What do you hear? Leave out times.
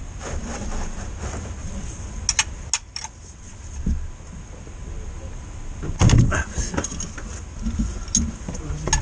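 Metal hand tools clinking and knocking as a ring spanner is worked on a bolt under the car. Scattered small clicks and a few sharp knocks.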